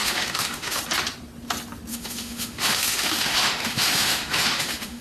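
Large paper pattern sheets rustling and crinkling as they are unfolded and spread out, with a quieter pause in the middle.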